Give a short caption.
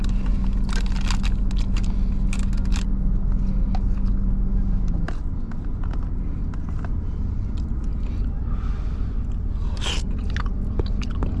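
Plastic wrapper crinkling and a spoon scraping a food cup, with chewing, in many short crackles.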